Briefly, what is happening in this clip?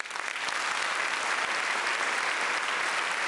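A brief hush.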